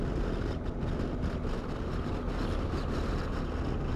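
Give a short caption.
BMW GS adventure motorcycle riding at a steady cruise: engine running evenly under wind rush and tyre noise on wet tarmac.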